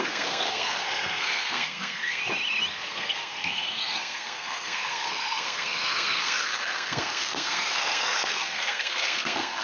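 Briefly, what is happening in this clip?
Several 1/10-scale electric RC short-course trucks racing, their motors whining at a high pitch that rises and falls with the throttle, with a few sharp knocks along the way.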